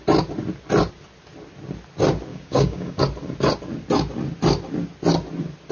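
Razor edge scissors cutting through flannel fabric, closing in a steady run of about a dozen crisp snips, roughly two a second, with a brief pause about a second in.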